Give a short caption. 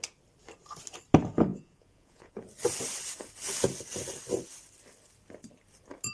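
Close-up crunching and chewing of sawn white chalk, bitten off a block: a run of crisp crunches one after another.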